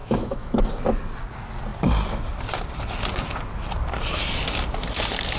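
Handling noises from reassembling a van's sliding-door parts: a few light knocks, a louder thump about two seconds in, then a rustling, crinkling sound near the end.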